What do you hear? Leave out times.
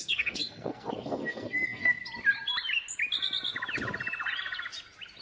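Several small birds chirping and calling in quick, overlapping phrases.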